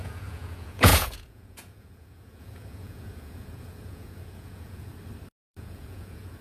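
A single loud thump about a second in, over a steady low hum that fades after it. The sound cuts out briefly about five seconds in.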